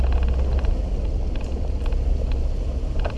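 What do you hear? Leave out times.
Off-road SUV driving over a rough dirt track, heard from a camera mounted beside a front tyre: a steady low rumble of engine, tyres and suspension.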